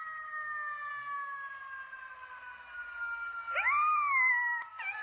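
A siren sounds in one long, slowly falling tone. About three and a half seconds in, a golden retriever puppy joins with a howl that rises and then falls, the loudest sound here, and near the end starts a wavering howl along with the siren.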